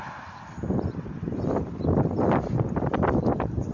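Handling noise on a phone's microphone: a rapid, irregular run of knocks and rubbing as the phone is moved about.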